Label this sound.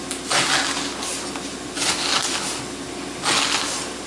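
spoon scraping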